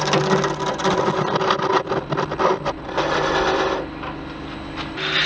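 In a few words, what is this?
wood lathe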